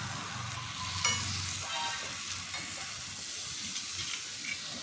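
Sauce-coated chicken satay skewers sizzling on a hot perforated grill plate over a portable gas stove, a steady hiss, with a few light taps as more skewers are laid on the plate, the sharpest about a second in.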